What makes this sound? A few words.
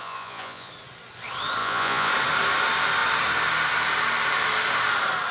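drill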